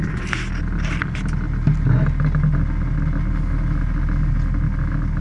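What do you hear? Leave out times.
Boat engine running steadily.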